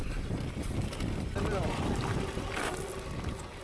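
Electric mountain bike rolling down a rough gravel track: tyres rumbling and the bike rattling over stones, with wind buffeting the microphone. It eases off toward the end, and a short voice-like call is heard about one and a half seconds in.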